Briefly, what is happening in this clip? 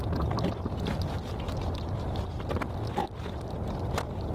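Wind buffeting the microphone, a steady rushing noise with a low rumble, with many small clicks and knocks scattered through it.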